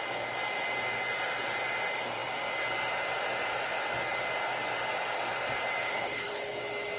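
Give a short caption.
Electric heat gun running steadily, a constant blowing noise with a thin high whine, used to heat vinyl wrap so it stretches around the cut holes.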